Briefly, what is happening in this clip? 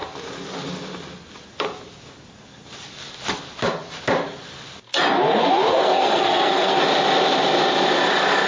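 A few metal clicks as a block is set in the vise.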